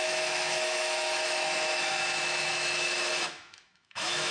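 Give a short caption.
Black+Decker cordless drill boring a small pilot hole into a door.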